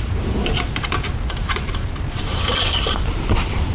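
Light, irregular clicks and short rustles of hands handling a rag and the dipstick over the engine bay, with a brief cluster of clicks about three seconds in.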